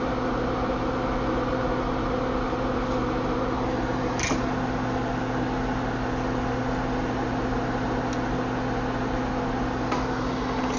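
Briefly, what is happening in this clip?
Steady mechanical hum of running workbench equipment with a fan-like whir.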